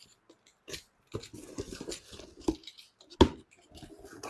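A cardboard carton being cut and opened with a utility knife: scraping and rustling of tape and cardboard flaps, with scattered clicks and a few knocks, the loudest about three and a half seconds in.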